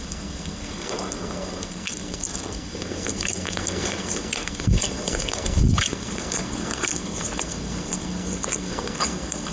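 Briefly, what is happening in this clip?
Close-miked eating: biting and chewing hard-boiled egg and grilled chicken breast, with many scattered wet mouth clicks and a few louder low knocks.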